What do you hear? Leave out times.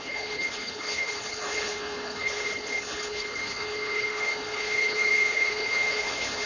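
Oreck XL upright vacuum cleaner running steadily on a shag rug, its motor giving a continuous high whine. Occasional sharp clicks and rattles come through as grit and debris are sucked up.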